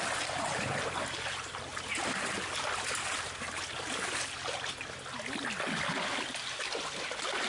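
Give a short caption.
Pond water sloshing, splashing and trickling as a fishing net is dragged through the shallows and hauled up the bank.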